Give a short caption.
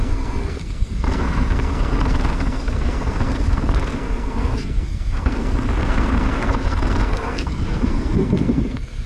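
Mountain bike running fast down a dirt trail: wind buffeting the action camera's microphone over the rolling noise of knobby tyres on dirt, with scattered clicks and rattles from the bike. The tyre noise drops out briefly a few times.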